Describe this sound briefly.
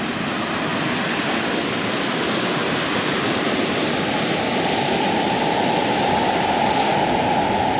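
Ocean surf rushing steadily, mixed with wind noise, swelling now and then.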